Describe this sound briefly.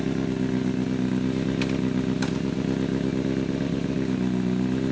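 2022 Kawasaki Ninja ZX-6R's inline-four engine idling steadily.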